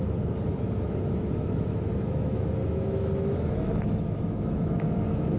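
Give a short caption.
Steady running noise of a moving road or rail vehicle heard from inside, with a constant hum and a fainter whine that rises and falls now and then.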